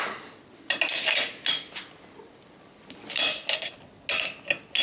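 Metal hand tools clinking and rattling in several short, irregular bursts with a bright metallic ring: a socket wrench being picked up and worked onto the flywheel-to-crank bolts to seat them.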